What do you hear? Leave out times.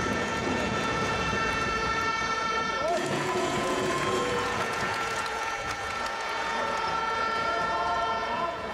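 Basketball arena ambience during a stoppage in play.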